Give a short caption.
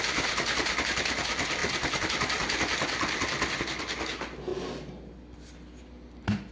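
Stainless-steel shaker bottle being shaken hard to mix whey protein powder with water.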